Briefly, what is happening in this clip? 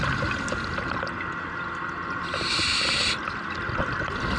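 Scuba diver breathing through a regulator underwater.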